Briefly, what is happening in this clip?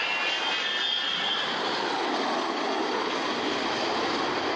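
Avro Vulcan XH558's four Olympus turbojets on final approach: a whine of several tones rising in pitch as the bomber closes in, giving way to a steady jet roar as it passes and lands.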